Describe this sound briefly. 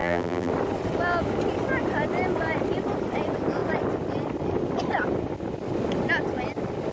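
Golf cart driving along with a steady running noise.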